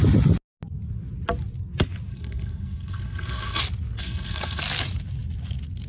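Outdoor noise with wind on the microphone cuts off under half a second in. Then a ripe watermelon is broken open by hand: two sharp cracks of the rind about half a second apart, then wet tearing sounds as the flesh is pulled apart.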